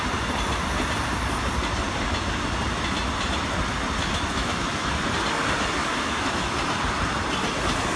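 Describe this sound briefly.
Korail Line 1 electric commuter train passing close by, its wheels running steadily over the rails.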